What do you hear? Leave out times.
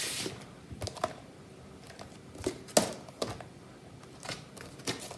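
A vinyl LP's jacket and printed inner sleeves being handled: irregular rustling and swishing as the sleeves slide and rub, with scattered light knocks against the wooden table.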